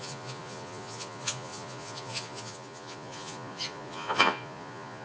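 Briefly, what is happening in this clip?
Light crinkles and clicks of aluminium foil being peeled off the fins and tails of salt-grilled sea bream.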